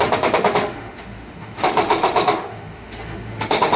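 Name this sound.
hydraulic breaker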